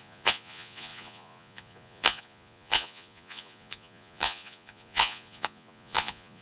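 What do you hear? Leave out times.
Large knife chopping into the fibrous husk of a green coconut: about twenty sharp single chops.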